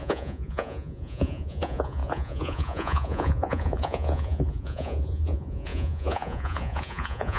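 Golden retriever chewing and tearing meat from a lamb bone: a fast, irregular run of wet smacks and sharp clicks.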